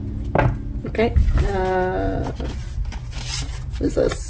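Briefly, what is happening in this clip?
Tarot cards being shuffled by hand: a string of irregular, quick papery clicks and flicks.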